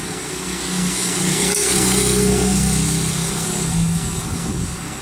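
Motor vehicle engine running at a steady low pitch, growing louder through the middle and easing off near the end, over street noise. One brief click about one and a half seconds in.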